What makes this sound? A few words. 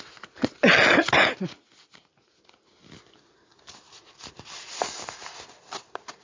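cough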